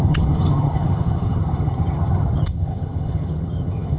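Casting a spinnerbait on a baitcasting rod and reel: a short sharp click just after the start and a louder click about two and a half seconds in, over a steady low rumble.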